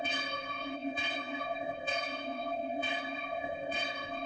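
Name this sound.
church bell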